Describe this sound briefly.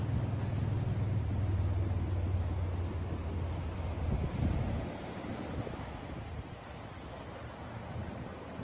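Waves breaking and washing up on a pebbly lakeshore: a steady rush of surf, with wind rumbling on the microphone that swells and fades.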